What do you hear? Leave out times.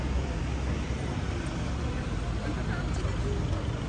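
Busy city street ambience: a steady rumble of passing traffic, cars and buses, with the voices of passers-by talking.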